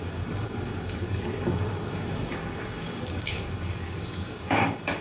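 A metal spoon working in a steel kadhai, quiet soft scraping with a few light ticks, then a sharp clink against the pan near the end and a lighter one just after.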